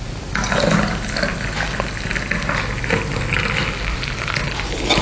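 Boiled milk poured from a steel saucepan through a plastic strainer into a steel tumbler of coffee decoction: a faint, steady trickle with a few light clicks, starting about half a second in.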